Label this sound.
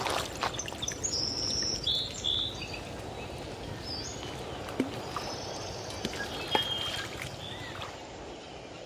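bird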